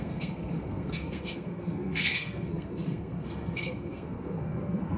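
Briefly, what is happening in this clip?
Steady airliner cabin noise in flight: an even low rush of engines and airflow, with a few short high hisses over it.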